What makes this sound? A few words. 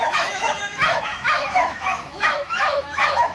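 dog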